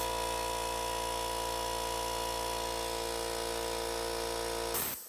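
A small portable air compressor's electric motor kicks on and runs with a steady hum and whine while air hisses out through the hose and spray gun. Both stop suddenly about five seconds in.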